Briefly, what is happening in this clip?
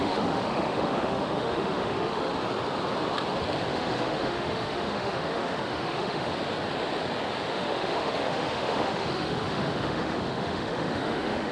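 Ocean surf breaking and washing up the beach, a steady rush of waves that swells and eases gently.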